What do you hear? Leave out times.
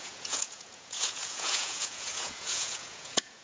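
Footsteps crunching and shuffling through dry fallen leaves.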